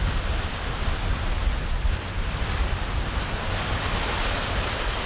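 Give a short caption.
Ocean waves breaking and surging in rough water, with wind rumbling heavily on the microphone. The sound is a steady wash with no clear engine note.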